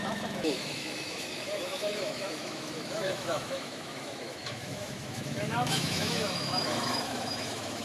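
Street sound of motorcycle engines running at low revs, mixed with people talking.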